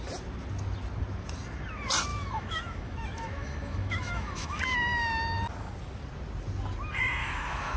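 A stray cat meowing: short wavering calls about one and a half seconds in, then one longer, clear meow about four and a half seconds in, with a few sharp clicks near the end.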